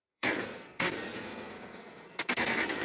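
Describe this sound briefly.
Gunfire.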